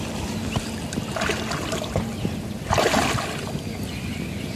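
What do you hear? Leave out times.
Water sloshing and splashing as a man wades waist-deep and works a hand-held ring net through a shallow pond.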